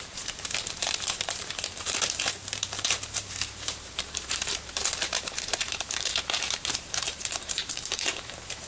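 Small clear plastic zip bag crinkling as it is handled, an irregular run of sharp crackles.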